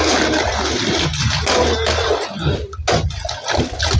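Concrete being mixed by hand: a hoe scrapes and chops through a pile of gravel and cement, with sharp strikes about one and a half seconds in and again about three seconds in. Near the end, water splashes onto the mix from a jerrycan.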